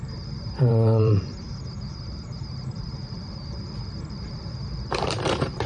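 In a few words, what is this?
chip bag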